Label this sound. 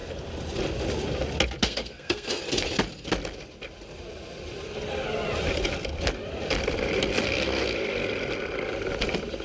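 robot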